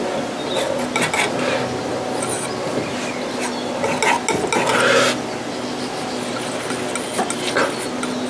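Metal painting knife being handled and worked: a few light clinks, a short scrape about four and a half seconds in, and a sharper tick near the end, over a faint steady hum.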